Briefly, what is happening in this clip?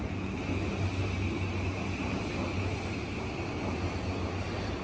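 JR East E235 series 1000 subseries electric train pulling away and gathering speed, its motor whine rising in pitch over a steady low hum.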